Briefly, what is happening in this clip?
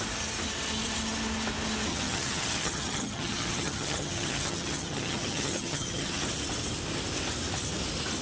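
Fret SNCF BB 27000 electric locomotive passing.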